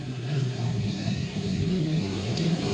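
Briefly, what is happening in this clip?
Engines of several autocross race cars running on a dirt track, revving up and down against each other.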